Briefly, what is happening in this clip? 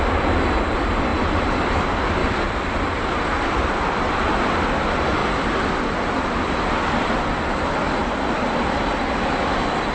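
Boeing 787-8 Dreamliner's Rolls-Royce Trent 1000 jet engines running loud and steady on the runway for take-off.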